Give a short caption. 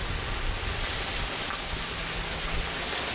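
Steady rain falling on a wet street and pavement, a continuous even hiss.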